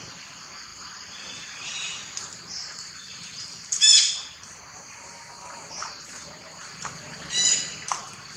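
Macaque monkey giving two short, high-pitched squeals, the louder about three and a half seconds in and a shorter one about seven and a half seconds in, over a faint steady insect hiss.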